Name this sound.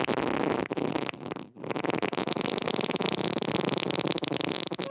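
mouth noise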